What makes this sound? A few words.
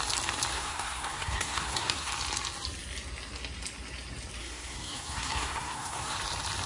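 sizzling food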